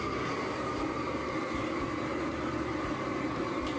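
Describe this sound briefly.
Stir-frying over a high-pressure gas wok burner: a loud, steady roar of the flame with the wok sizzling.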